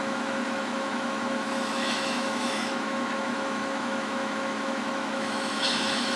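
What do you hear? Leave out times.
Wood lathe running with a steady hum while the long point of a 13 mm rectangular skew chisel cuts a V-groove into the spinning spindle.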